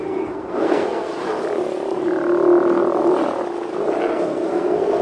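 Steller sea lion colony calling: many overlapping deep growls from the hauled-out animals, going on without a break. A few short high chirps at the very start.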